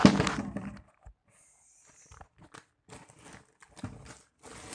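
Handling noise from the recording phone being moved around: loud rustling through the first second, then scattered light clicks and knocks.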